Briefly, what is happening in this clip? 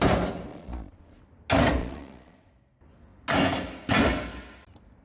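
Sheet-metal machine guards clanging into a steel skip bin as they are thrown in one after another.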